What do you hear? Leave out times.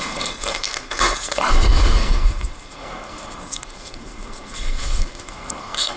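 Fingernails picking and scratching at a clear plastic seal sticker on a small cardboard box.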